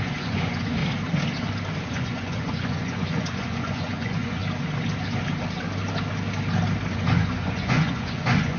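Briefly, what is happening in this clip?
Water trickling steadily in a mud crab fattening tank, over a steady low hum.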